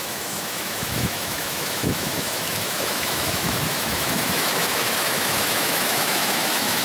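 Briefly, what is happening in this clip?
Small waves washing and fizzing among shoreline rocks.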